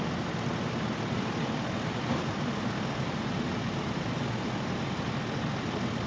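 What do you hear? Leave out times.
Mercedes-Benz Unimog Proto trial truck's engine running steadily without revving up as it crawls slowly over dirt mounds.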